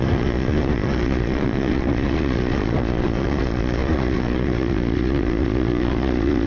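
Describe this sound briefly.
Yamaha TW200's single-cylinder four-stroke engine running at a steady pace as the motorcycle is ridden along a dirt track.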